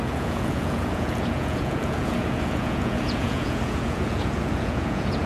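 Steady low rumble of ship machinery in the harbour, with a faint steady hum over it.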